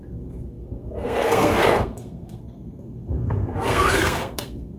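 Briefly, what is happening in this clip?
Rotary cutter blade rolling through quilt block fabric along an acrylic ruler on a cutting mat.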